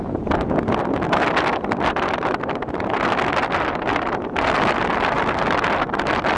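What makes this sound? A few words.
wind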